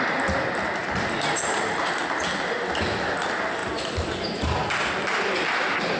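Table tennis ball clicking off bats and bouncing on the table in a rally, with the ping-pong of other tables and voices filling a large hall.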